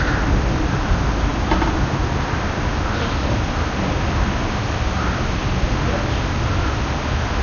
210830 Femahrn BackyardQietMorning F
Wide angle recording of a quiet afternoon in a small neighborhood in Fehmarn, a large island off the West German Baltic Riviera. It is sunny and warm, diverse crows and seagulls can be heard in the background.
The recorder is exactly at and about 1 meter above the shoreline.
These are the FRONT channels of a 4ch surround recording.
Recording conducted with a Zoom H2n.
ambiance, neighborhood